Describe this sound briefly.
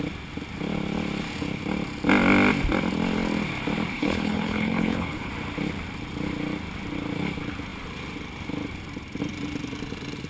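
Dirt bike engine, heard from the rider's helmet, revving up and easing off again and again on a rough trail, with clattering from the bike over the ground.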